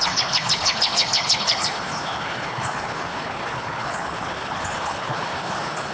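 A bird's rapid trill of evenly spaced high notes, about seven a second, that stops about two seconds in. After it come faint, scattered high chirps over quiet outdoor ambience.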